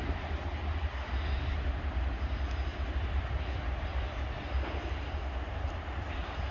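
The tail of a Norfolk Southern manifest freight train rolling away down the main line, a steady low rumble of wheels on rail.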